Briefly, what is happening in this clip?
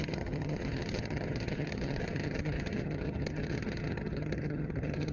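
Falcon 9 rocket's nine Merlin engines at liftoff and climb-out: a loud, steady roar, strongest in the deep bass.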